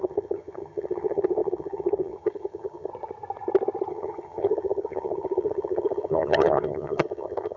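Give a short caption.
Sound heard underwater in a trout tank.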